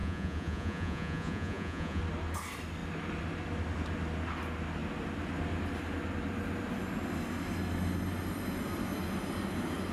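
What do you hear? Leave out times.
Class 60 diesel-electric freight locomotive, with its Mirrlees eight-cylinder engine, running past with a low steady drone.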